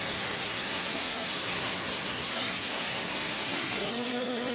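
Loud, steady rush of falling water from a waterfall. A steady pitched tone, like a held voice or horn, starts near the end.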